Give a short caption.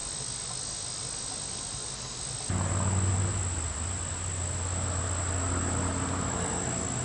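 Steady high-pitched chirring of insects in summer vegetation.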